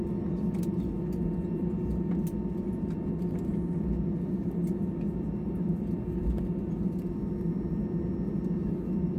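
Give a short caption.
Airbus A320-214's CFM56 engines at idle thrust while taxiing, heard inside the cabin: a steady deep drone with a faint whine, and scattered light clicks.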